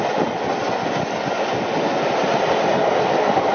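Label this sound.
steam locomotive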